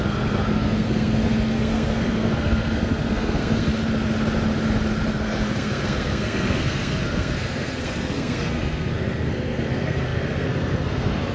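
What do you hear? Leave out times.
Yamaha Tracer 7 motorcycle's parallel-twin engine running under way, its note shifting a little in pitch a few times, under a steady rush of wind noise on the microphone.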